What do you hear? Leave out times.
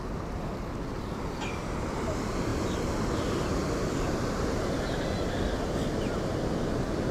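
Steady wind rushing over the microphone, with ocean surf washing below.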